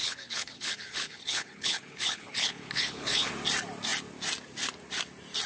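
Hand fish scaler scraping the scales off a large barrier trevally in quick, even strokes, about four rasping scrapes a second.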